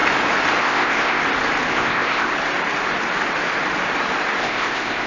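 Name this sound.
applause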